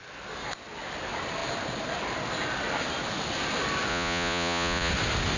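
Steady rushing noise of wind on the microphone, with a brief drop in level at the start that ends in a click under half a second in, and a low rumble building toward the end.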